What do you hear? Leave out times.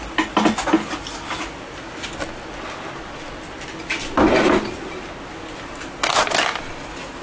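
Dishes being cleared: a tray holding a pan and a plate is lifted and carried off.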